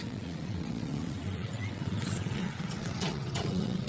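A steady low engine rumble, with a few sharp clicks in the second half.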